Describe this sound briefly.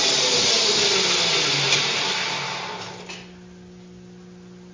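Grizzly G0602 lathe running with the spindle turning aluminium stock, a steady whine over a hiss.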